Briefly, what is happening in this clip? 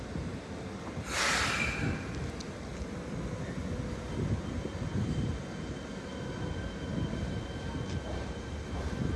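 Electric commuter train pulling out of the platform and running past: a steady rumble of wheels and motors.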